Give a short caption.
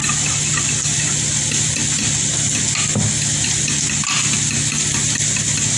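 Metal spoon beating eggs in a glass bowl, with repeated light clicks of the spoon against the glass and a couple of sharper knocks, over a steady sizzle of onions frying in a pan.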